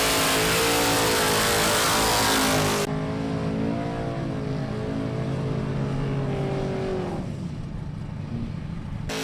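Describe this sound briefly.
Drag cars revving hard through burnouts: a nitrous small-block Ford Fox-body Mustang and a twin-turbo 1951 Ford pickup, engine revs climbing and dropping again and again, with long stretches of tyre-spin hiss.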